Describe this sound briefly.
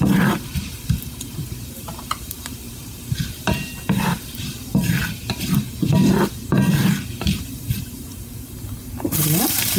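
A wooden spatula tapping and scraping in a cast-iron skillet of melted butter and cumin seeds.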